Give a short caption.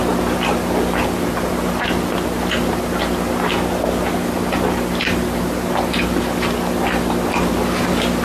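Close-miked chewing of fried dumplings with the mouth closed.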